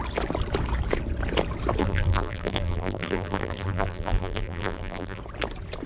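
Water splashing and lapping in many small irregular splashes, over a steady low wind rumble on the microphone.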